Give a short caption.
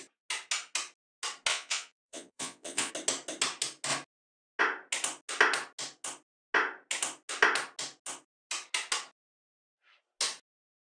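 Small magnetic balls clicking and clacking together as panels and strips of them are handled and snapped into place, in quick runs of sharp clicks broken by silent gaps.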